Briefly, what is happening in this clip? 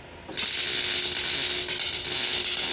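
Wire-feed welder laying a bead on a steel exhaust pipe joint: a loud, steady crackling sizzle over a low hum, in two runs.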